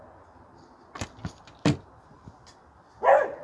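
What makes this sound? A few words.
dog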